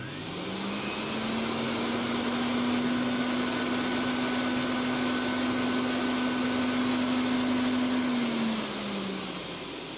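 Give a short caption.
HOUSNAT centrifugal juicer's motor and cutting disc: two clicks.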